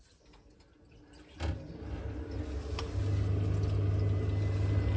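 Baxi Duotec combi boiler firing up on a hot-water demand: a click about one and a half seconds in, then a steady low hum of fan and burner that strengthens about three seconds in. The boiler is lighting for hot water, the sign that its no-hot-water fault is cured.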